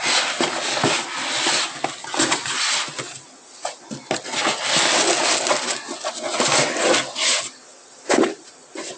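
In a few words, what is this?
tissue paper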